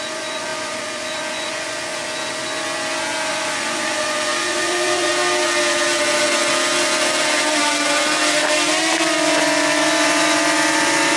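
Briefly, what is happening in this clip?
DJI Mini 2 drone's propellers whirring in flight, a steady multi-tone whine that grows louder as the drone comes down close.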